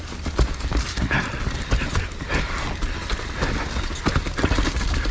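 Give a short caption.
Wind rushing over the microphone, with edges scraping and chattering on firm snow during a fast run down a ski trail.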